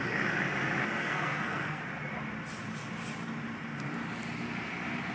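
Car engine hum and road noise heard from inside the cabin of a car driving through city traffic.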